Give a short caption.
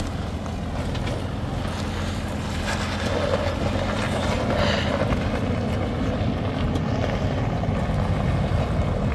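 Jeep Wrangler JL on 37-inch tires crawling over large boulders: the engine runs at low revs.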